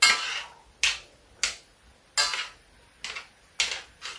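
A spoon knocking and scraping against the side of a stainless steel pot while stirring soup: about seven short, sharp clinks at uneven intervals, the first with a brief ring.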